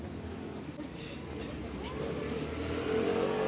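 A passing road vehicle's engine, growing steadily louder and loudest near the end.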